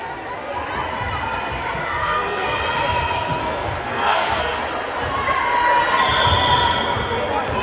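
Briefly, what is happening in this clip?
Volleyball being struck and bouncing on a gym's hardwood floor, repeated thuds through a rally, with players' calls and spectators' voices around it, all echoing in a large gymnasium.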